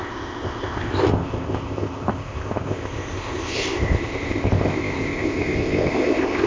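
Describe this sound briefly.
Semi truck's Detroit diesel pulling a heavy load away under hard throttle, its engine note rising and falling through the gears.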